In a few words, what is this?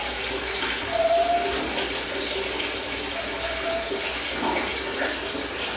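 bath water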